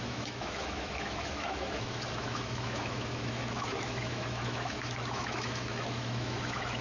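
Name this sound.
pouring liquid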